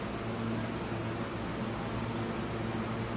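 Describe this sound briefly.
Subway station ambience: a steady low hum under an even rushing hiss, with no distinct events.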